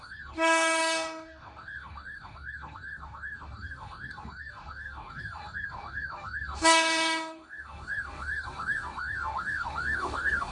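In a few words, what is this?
freight train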